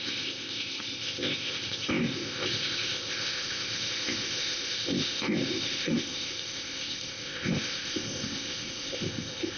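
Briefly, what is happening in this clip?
Pointed gourds sizzling in oil in a steel pan while a spoon scrapes and knocks against the pan as they are stirred with salt and turmeric.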